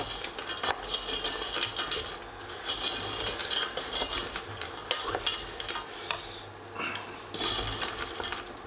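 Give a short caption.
Wooden spoon stirring hazelnuts and almonds in a stainless steel saucepan: a steady scraping rattle of nuts crusted in crystallized sugar against the pan, with many small clicks. It is the stage where the sugar has seized into a sandy coating and is being stirred until it melts back into caramel.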